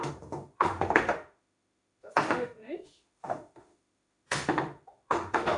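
Plastic cups struck with the hand and flipped onto a tabletop: repeated knocks and clatters in several short clusters, mixed with brief vocal sounds.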